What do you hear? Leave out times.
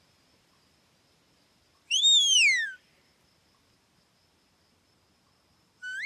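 A person whistling, most likely to a dog.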